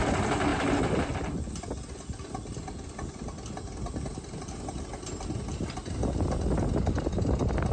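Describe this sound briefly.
Engine of a small industrial switcher locomotive running.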